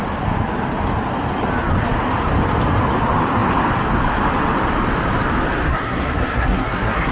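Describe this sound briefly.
City street ambience: a steady hum of road traffic from cars passing on a multi-lane road.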